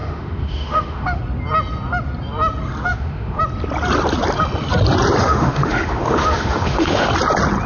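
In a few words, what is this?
goose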